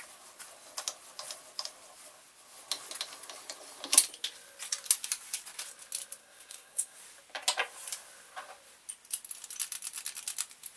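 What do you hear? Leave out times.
A steel reamer turning in the pilot hole of a dense bulletwood handle. It makes an irregular run of small clicks and scraping as the hole is enlarged to take the tang.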